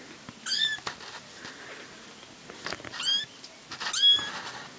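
A tiny kitten of about two and a half weeks giving short high-pitched mews, four of them, each rising and then holding, while it plays with a hand. Faint clicks can be heard between them.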